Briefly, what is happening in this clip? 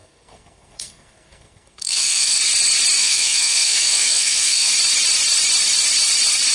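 Sougayilang Thunder LS40R overhead fishing reel's clicker ratchet rattling loudly and steadily as the spool spins freely, the sound it makes when a big fish takes line.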